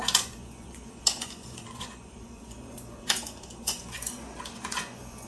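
Crisp fried bacon strips snapped by hand and dropped into the plastic bowl of a small electric food processor: scattered light clicks and crackles, about one a second, over a low steady hum.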